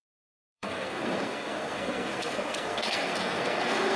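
Outdoor street ambience: a steady wash of noise that comes in abruptly about a second in, with a few short sharp knocks around the three-second mark, the loudest just after three seconds.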